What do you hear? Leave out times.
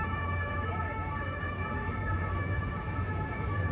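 Emergency-vehicle siren sounding as a set of steady high tones over the low rumble of city street traffic.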